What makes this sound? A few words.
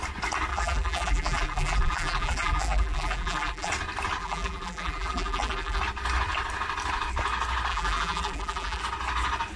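dog lapping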